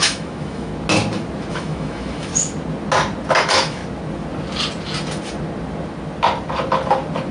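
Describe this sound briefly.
Irregular metal clicks and knocks of camera-support gear being handled: quick-release clamps and tripod heads clicking as they are mounted and removed, and metal parts set down on a tile floor.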